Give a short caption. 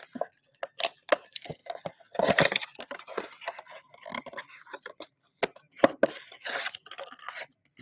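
Plastic shrink-wrap and pack wrappers on a blaster box of basketball trading cards being torn open by hand: a run of irregular crinkling and tearing.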